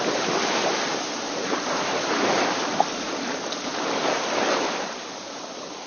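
Sailing boat moving through the water: waves washing and splashing along the hull with wind on the microphone, swelling every couple of seconds. A small click about two and a half seconds in; the sound fades down near the end.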